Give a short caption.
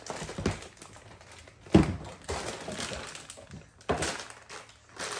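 Plastic snack bags rustling and crinkling as they are handled and pulled from a cardboard box. Several dull thumps come through the rustle.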